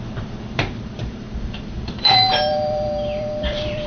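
Two-note doorbell chime: a higher tone struck about two seconds in, followed at once by a lower tone that rings on for over a second.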